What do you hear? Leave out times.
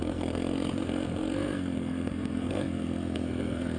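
Dirt bike engine running under way, revving up and down with throttle and gear changes, heard close up from a helmet camera.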